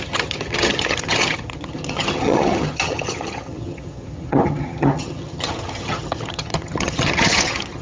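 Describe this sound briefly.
Zip-lock plastic bag crinkling as raw mutton pieces are tipped out of it into the Ninja Foodi's metal cooking pot.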